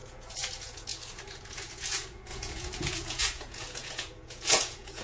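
Plastic wrappers of Panini Prizm basketball card packs crinkling and tearing as the packs are ripped open by hand, in several short rustles, the loudest about four and a half seconds in.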